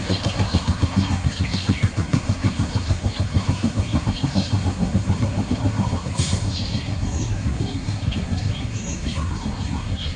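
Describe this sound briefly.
A steady low motor rumble runs throughout.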